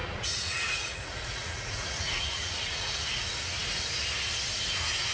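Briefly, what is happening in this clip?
Open-top coal hopper cars of a slow-moving CSX coal train rolling past: a steady low rumble of wheels on the rails, with high wheel squeal that comes and goes.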